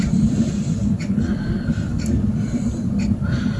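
Pellet fire burning in a rocket stove's riser tube on reduced air, a steady low rumble with faint ticks about once a second.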